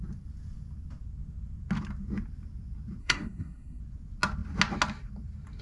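Hand tapping and pressing on the plastic case and buttons of an Eton Zoneguard weather radio: a handful of sharp, irregular clicks from about one and a half seconds in, over a low steady rumble.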